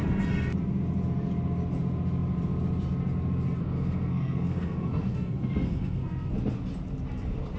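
KiHa 185 series diesel railcar heard from inside the cabin while running: a steady low engine drone with the rumble of the wheels on the track. Several sharp knocks come over the last few seconds.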